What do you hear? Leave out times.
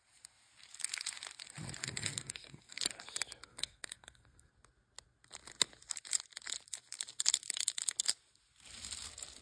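Crinkling and rustling of a clear plastic bag and paper towel as an ammolite specimen is unwrapped by hand.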